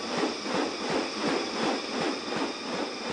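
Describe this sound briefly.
Displaying male riflebird's wings swishing: a few single swishes.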